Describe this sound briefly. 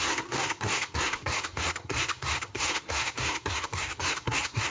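Camera handling noise: something rubbing hard against the camera right at its microphone.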